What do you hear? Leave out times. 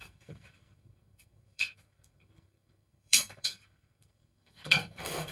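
Off-camera handling noises: scattered knocks, clicks and rustles.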